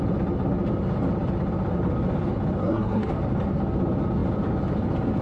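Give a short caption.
Boat engine running steadily at a constant speed, a loud, even drone.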